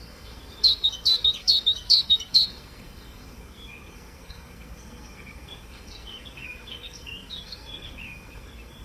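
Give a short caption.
A songbird singing clear, evenly repeated high notes in three phrases.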